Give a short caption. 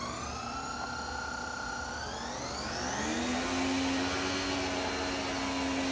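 Electric pressure washer's motor and pump, powered through a triac speed controller, starting up.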